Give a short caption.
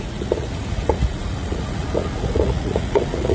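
Small dog gnawing and chewing on a chew.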